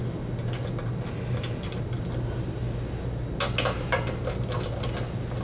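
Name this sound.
ratchet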